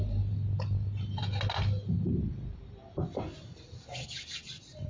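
A few light clinks and knocks of a steel plate and dishes being handled, the loudest about one and a half seconds in, over a low hum that fades out about two seconds in.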